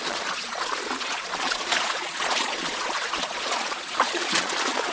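Pond water swishing and lapping around legs wading through it, a steady splashy rustle with one sharper splash a little past four seconds in.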